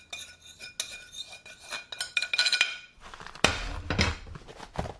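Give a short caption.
Metal spoon scraping and tapping on a ceramic plate, the plate ringing lightly, as a dry spice rub is knocked off into a plastic tub.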